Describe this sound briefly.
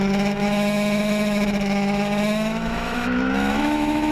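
Sport motorcycle engine running under way, its pitch rising and falling smoothly as the throttle opens and closes through the bends.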